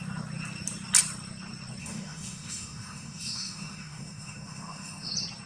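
Insects trilling steadily in the background, with a short high chirp every second or two and a low hum underneath. One sharp click about a second in.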